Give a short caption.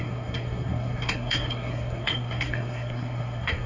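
Cutlery clinking and tapping against dishes as two people eat.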